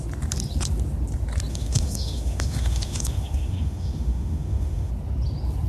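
Small birds chirping and twittering, with two sharp clicks about a half and one and a half seconds in, over a low steady rumble.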